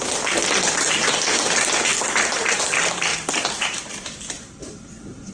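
Audience applauding; the clapping starts abruptly and dies away about four and a half seconds in.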